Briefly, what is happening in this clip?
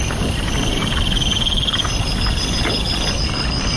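Night insects chirping.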